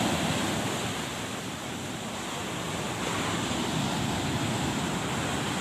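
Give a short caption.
Heavy sea surf breaking on the beach in rough, high-wave conditions.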